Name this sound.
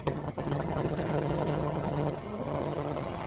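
race car engine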